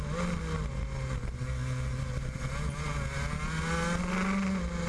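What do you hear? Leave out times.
Rotax Max 125cc single-cylinder two-stroke kart engine at racing speed, heard from on board.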